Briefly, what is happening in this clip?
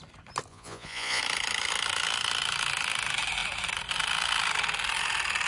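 Motors of remote-control toy construction trucks running with a dense mechanical rattle and whir.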